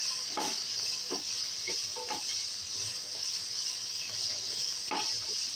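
Sliced onion and garlic sautéing in oil in a nonstick pan with a faint, steady sizzle. A spatula stirs and scrapes across the pan a few times, most sharply about five seconds in.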